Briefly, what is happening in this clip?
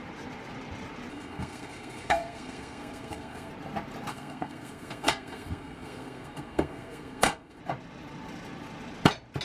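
Rusty sheet-steel tractor hood clanking and knocking as it is set down and shifted into place on the grille and dash, a string of sharp separate metal knocks with brief ringing.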